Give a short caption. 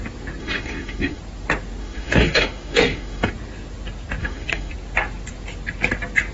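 Perplexus Star Wars Death Star 3D maze ball being turned in the hands: its marble rolling and clicking against the plastic tracks inside the clear sphere. The sound is faint, irregular small clicks and taps.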